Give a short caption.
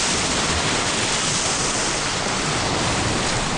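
Waves breaking and washing up a pebble shore, with wind buffeting the microphone as a low rumble.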